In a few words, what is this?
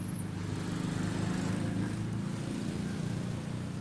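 engine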